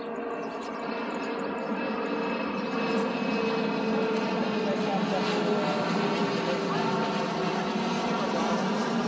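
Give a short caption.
Jet aircraft passing overhead.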